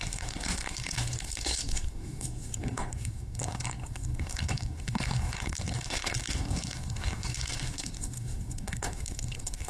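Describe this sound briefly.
Gym chalk squeezed and crumbled by hand: dense, irregular crunching and crackling as the blocks and powder break between the fingers, with a few louder, sharper crunches.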